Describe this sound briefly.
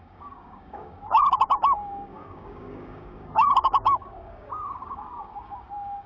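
Zebra dove (local perkutut) singing its repeated 'wer-ke-te-pek' coo phrase.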